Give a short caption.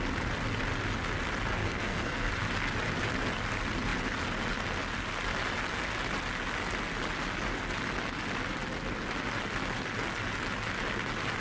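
Heavy rain falling: a steady hiss of dense drops that holds without letup.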